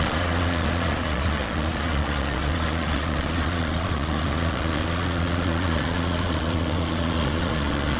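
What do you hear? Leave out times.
Hanwo 160 hp tractor's diesel engine running under load while pulling a small square baler through windrowed hay, with a repeated mechanical clatter from the baler.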